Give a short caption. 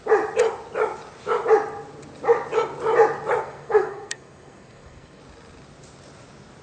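Dog barking during play.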